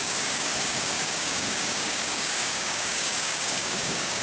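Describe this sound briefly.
Thunderstorm: heavy rain falling steadily.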